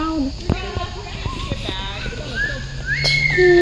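Children's voices talking quietly and indistinctly, with a steady high-pitched note held for about a second near the end.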